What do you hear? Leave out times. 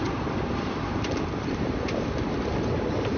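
Hong Kong double-deck electric tram running along its street track, heard from inside: a steady rumble of steel wheels on the rails over a low motor hum.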